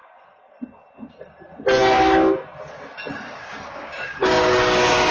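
Locomotive air horn sounding a chord: a short blast about one and a half seconds in, then a long blast starting near the end. It is the lead engine's onboard horn, sounded because the crossing's wayside horns are offline.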